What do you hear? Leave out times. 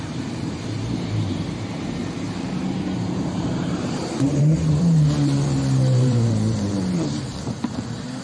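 4x4 SUV engine revving under load as the vehicle climbs a snowy slope, its tyres spinning and throwing snow.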